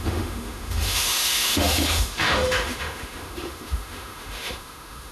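Kitchen handling sounds from a water-soaked clay cooking pot. A knock, then a rush of water lasting about a second, then a few clunks as the pot is lifted and moved.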